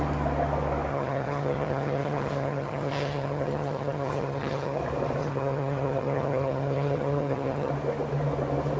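Dry ice bubbling and fizzing in a bowl of soapy water as fog-filled bubbles swell up, with a few faint pops. A steady low hum runs underneath.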